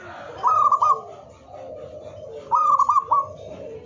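Zebra dove (perkutut) cooing: two quick staccato phrases of three or four short notes each, about two seconds apart, over softer, lower cooing.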